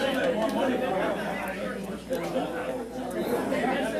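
Several people talking at once: indistinct chatter in a large room.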